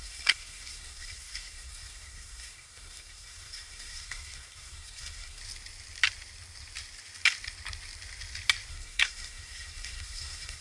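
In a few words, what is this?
cross-skates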